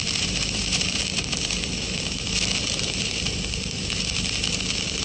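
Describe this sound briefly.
CO2-shielded flux-cored arc welding on pipe: the arc keeps up a steady, dense crackle.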